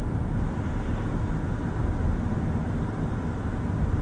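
Road and tyre noise inside the cabin of a 2022 Ford F-150 Lightning electric pickup driving at about 35 mph on a rough city road: a steady low rumble.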